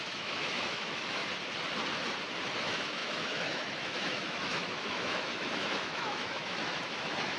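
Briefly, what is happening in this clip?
Heavy rain pouring down onto a concrete yard and vegetation, a dense steady hiss.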